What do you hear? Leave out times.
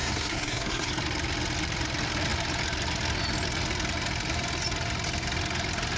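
Vintage crawler tractor and the engine on the elevating scraper it pulls, running steadily together under load as the rig works through the dirt.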